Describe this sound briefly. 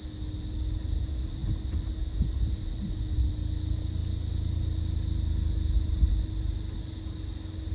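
Steady, high-pitched shrill of cicadas in chorus, over a low rumble.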